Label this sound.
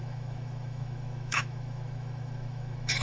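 laugh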